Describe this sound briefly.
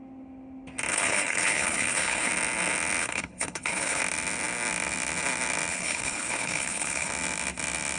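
MIG welder arc crackling as a subframe connector is welded to a car's underbody.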